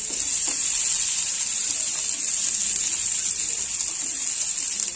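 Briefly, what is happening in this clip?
A steady hiss throughout, with soft scrapes of a silicone spatula stirring chopped onions in a nonstick frying pan.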